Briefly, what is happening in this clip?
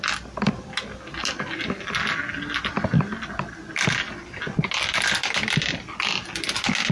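Marbles clicking and clattering through a plastic marble run: irregular sharp clacks throughout, with stretches of denser rattling.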